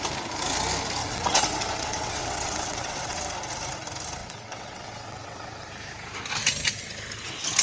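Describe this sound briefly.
Mahindra 585 XP Plus tractor's four-cylinder diesel engine running under load, pulling a seed drill through wet soil.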